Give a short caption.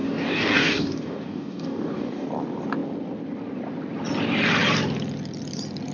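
Motorcycles going by on the road, their engines running steadily.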